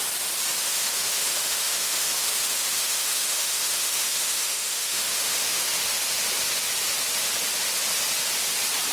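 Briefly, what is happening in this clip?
Waterfall: a steady, loud rush of water pouring over a rock ledge and splashing onto the rock below.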